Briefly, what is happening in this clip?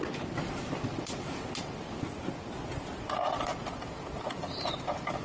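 Sparse light clicks and taps of a small bolt being started by hand into the plastic air cleaner housing on a Suzuki Alto carburettor.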